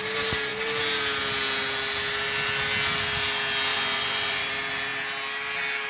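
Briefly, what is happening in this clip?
Electric angle grinder with a buffing wheel running steadily while it polishes a metal motorcycle exhaust pipe: a steady motor whine over a rough rubbing hiss.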